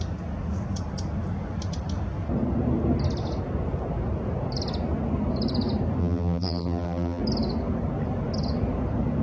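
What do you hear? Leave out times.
A small songbird calling.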